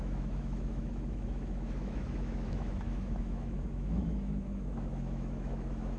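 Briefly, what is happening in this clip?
Jet ski engine running steadily at one unchanging pitch, over a broad noisy hiss.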